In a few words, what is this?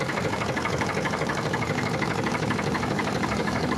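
tractor engine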